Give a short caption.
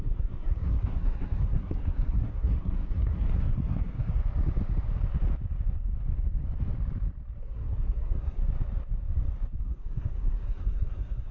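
BMW R1100GS air/oil-cooled boxer-twin engine running at road speed, mixed with heavy wind rush on the microphone.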